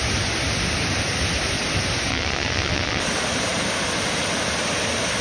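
Steady rush of creek water running over rock ledges and a small cascade.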